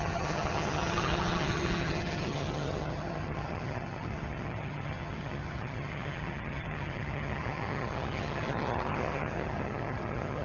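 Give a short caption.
Boeing 787-9 Dreamliner's Rolls-Royce Trent 1000 engines at takeoff thrust through the takeoff roll and lift-off.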